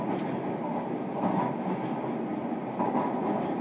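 Onboard running sound of a JR Kyushu 305 series EMU, heard inside motor car MoHa 305-104: a steady rolling rumble of the train under way, with wheels clacking over rail joints three times, about every second and a half.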